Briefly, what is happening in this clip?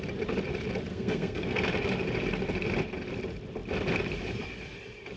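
Family roller coaster train running on its steel track, a loud steady rumble with a whine from the wheels.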